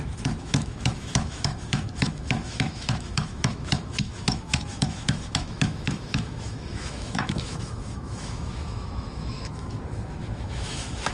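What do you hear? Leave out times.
Hammer blows on a hard encrusted lump resting on a wooden stump, struck to crack it open.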